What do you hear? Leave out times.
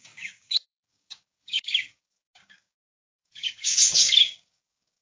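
Origami paper rustling and being creased by hand: a string of short, scratchy crackles.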